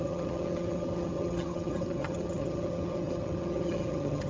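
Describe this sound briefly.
Steady whine and hum heard inside the cabin of an Embraer 190 whose two GE CF34-10E engines are running at low taxi power, with one strong steady tone over an even rumble.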